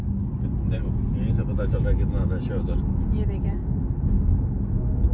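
Inside a moving car's cabin: steady low road and engine rumble with a faint constant hum, deepening slightly near the end.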